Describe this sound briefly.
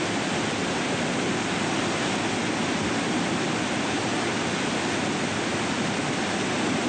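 Debris flow: a surge of muddy water, mud and stones pouring down a rubble channel, making a loud, steady rushing noise.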